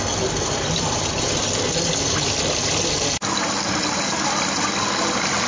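Spring rolls deep-frying in hot oil in a stainless steel pot: a steady sizzle and bubbling, with a brief break a little under three and a half seconds in.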